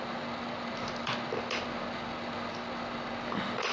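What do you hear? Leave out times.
Flat flex cable being peeled by hand off a TI-83 Plus calculator's circuit board: faint scattered clicks and crackles as its glued contacts tear loose.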